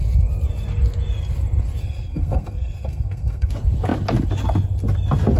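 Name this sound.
goat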